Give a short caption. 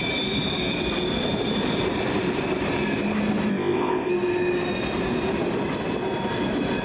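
A freight train of Tropicana insulated boxcars rolls steadily past close by, its steel wheels squealing in high held tones that drift slightly in pitch and come and go over a continuous rumble and clatter.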